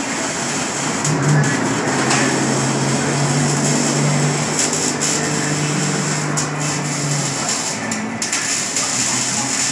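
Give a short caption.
Arc welding on a car's exhaust pipes: a steady crackling hiss from the welding arc, broken by a few brief pauses.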